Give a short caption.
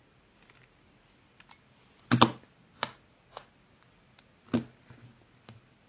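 A handful of short plastic clicks and knocks from handling a small 2x2x1 twisty puzzle cube and hands tapping a tablet's touchscreen timer.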